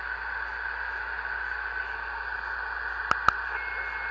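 Steady hiss of band static from a Realistic TRC-451 CB radio receiving lower sideband on channel 38 with no station coming through. Two sharp clicks come close together about three and a half seconds in, and a faint steady whistle runs near the end.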